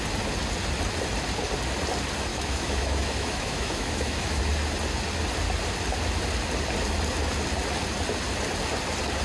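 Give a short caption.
Backyard storm ambience: a steady soft hiss of rain over a low distant rumble.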